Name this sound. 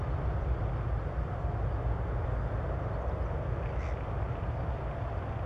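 wind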